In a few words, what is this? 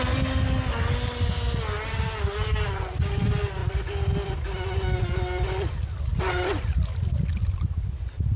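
RC boat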